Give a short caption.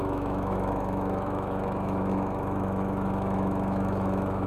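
Small gas engine of a walk-behind lawn mower running steadily at an even pitch while mowing grass.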